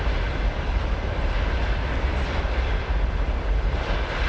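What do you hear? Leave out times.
Freight train of open-top gondola wagons rolling past.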